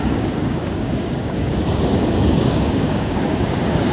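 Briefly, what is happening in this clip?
Sea surf breaking and washing up a sandy beach in a steady, slowly swelling rush, with wind rumbling on the microphone.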